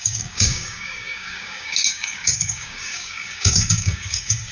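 Typing on a computer keyboard in short runs of keystrokes with pauses between, a few keys at a time and a longer run near the end.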